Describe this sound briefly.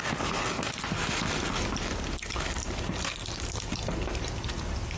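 Close-miked crunching and chewing of Harvest Snaps baked bean and pea snack crisps, a dense crackle of small clicks, mixed with the crinkle of the foil-lined snack bag as it is handled.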